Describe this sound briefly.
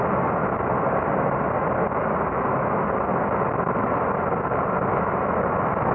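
Boeing 737-800 cockpit noise during the takeoff roll: a steady rush of engine and airflow noise.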